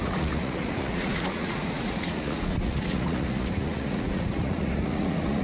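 Ocean surf washing up over a sandy beach in a steady rush, with wind buffeting the microphone.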